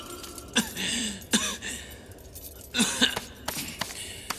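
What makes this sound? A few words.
cough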